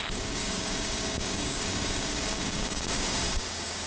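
Steady hiss of static on the aircraft radio and intercom audio feed, with a couple of faint clicks. It cuts off abruptly about three and a half seconds in, leaving only a faint low hum.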